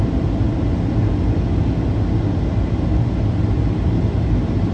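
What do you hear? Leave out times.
Steady in-flight cabin noise of a Boeing 737-800 heard from a front-row seat: a constant low rush of airflow and engine drone with a faint steady hum, unchanging throughout.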